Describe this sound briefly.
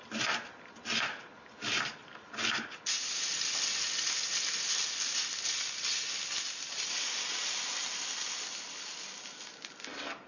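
Kitchen knife dicing carrot on a bamboo cutting board.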